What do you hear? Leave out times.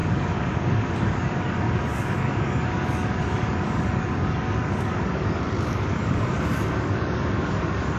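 Steady road rumble and rush of a moving vehicle.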